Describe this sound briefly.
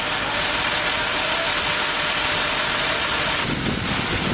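Flatbed tow truck running while a car is winched up its tilted bed.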